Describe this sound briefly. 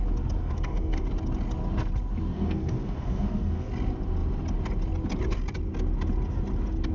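Kubota SVL75-2 compact track loader working, its four-cylinder diesel engine running steadily at high speed, with many small knocks and rattles from the machine.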